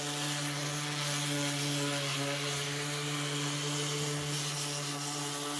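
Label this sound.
orbital sander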